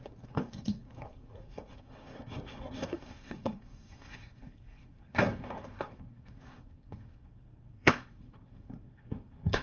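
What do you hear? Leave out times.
Wrapping being torn off a cardboard trading-card box and the box being opened and handled: crinkling, tearing and small clicks.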